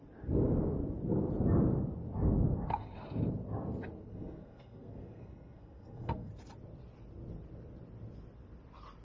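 Thunder rolling: a loud low rumble that begins about half a second in, swells several times over about three seconds, then dies away.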